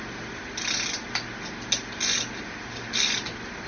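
Ratcheting torque wrench with a 4 mm hex bit loosening the bolts on a mountain bike's stem. It gives faint short bursts of ratchet clicking on the back strokes, four of them about a second apart, with a couple of single clicks in between.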